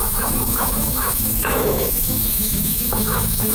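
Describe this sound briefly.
Chef's knife tapping irregularly on a wooden cutting board as tomato skin is sliced into thin julienne strips, over the steady hiss of pork ribs sizzling on a hot griddle.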